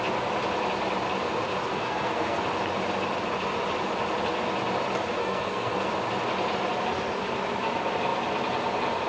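Bridgeport Series II heavy-duty vertical mill running under power: a steady, unbroken whir from its motor and drive, with a faint steady whine.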